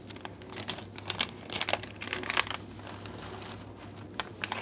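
Crinkling and rustling of a paper spice sachet being handled and opened, with irregular crackles and small clicks, busiest in the first three seconds and a few more clicks near the end.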